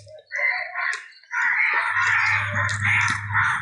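Harsh bird calls: a short call about half a second in, then a longer, uneven run of calls from about one and a half seconds, over a low hum.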